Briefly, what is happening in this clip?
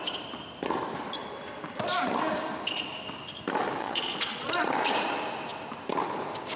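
Tennis ball struck back and forth in a baseline rally on a hard court.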